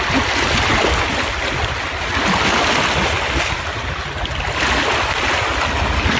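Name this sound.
waves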